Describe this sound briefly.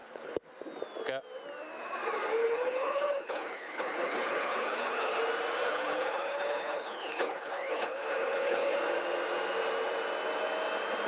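Rally car engine heard from inside the cabin, accelerating hard through the gears: after a quieter start.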